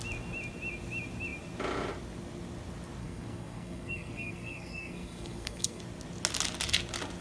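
A bird calling faintly over a low steady hum: a quick run of four or five identical chirps, repeated three times about every four seconds. Soft handling noises break in, a rustle about one and a half seconds in and a few light clicks around five and a half to six and a half seconds in, as cotton-gloved hands handle small lumps of dragon's blood resin.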